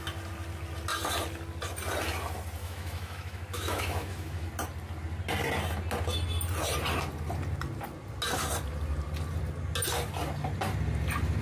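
A metal slotted spoon stirring raw chicken into hot tomato masala in a metal pot: irregular scrapes and clinks against the pot, with a light sizzle and a steady low hum underneath.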